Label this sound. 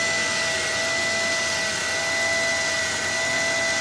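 stepper motor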